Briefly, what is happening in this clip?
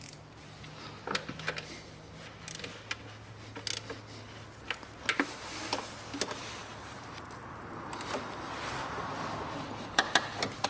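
Scattered clicks, taps and rattles of hand tools and a metal wiring bracket as the bracket is fitted and bolted onto the engine, over a steady low hum.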